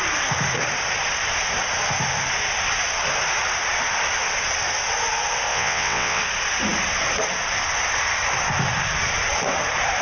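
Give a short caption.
1/8-scale radio-controlled off-road buggies racing on an indoor dirt track: a steady hiss.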